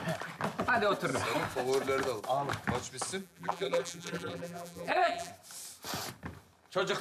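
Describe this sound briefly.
Speech: people's voices talking in quick turns, with nothing else standing out.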